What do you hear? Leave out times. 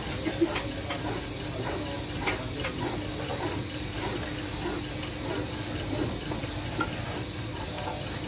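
A steady hum and hiss.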